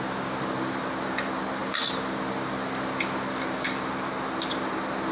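Several light, sharp clicks and taps from hand work on small engine parts, the loudest about one and a half seconds in, over a steady low hum.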